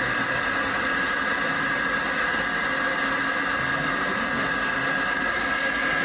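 Handheld hair dryer running steadily on high, blowing air into a bed of charcoal in a grill to get the coals burning: a loud, even rush of air with a steady high whine from the motor.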